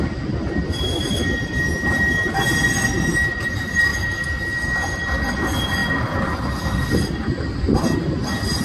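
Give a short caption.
Bombardier Flexity 2 tram's steel wheels squealing on the rails: a steady high-pitched squeal that wavers slightly in pitch, over a low rumble.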